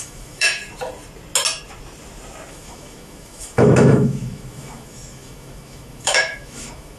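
A metal spoon clinking against a metal bowl of melted ghee, three short ringing clinks spread out, with one louder, duller knock about four seconds in.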